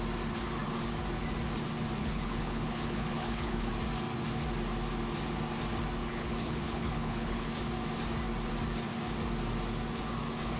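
Unique 2722 CNC door-parts machining center running with its brush sanding drums spinning: a steady, even mechanical hum with no change in pitch. The machine is locating the center of the clamped panel before shaping an arch.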